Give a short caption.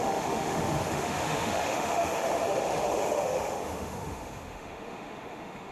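A freight train of flat wagons passing close by, its wheels running over the rails.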